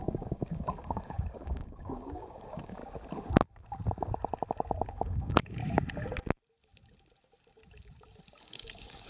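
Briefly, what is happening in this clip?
Water sloshing and gurgling around an underwater camera while snorkelling, heard muffled.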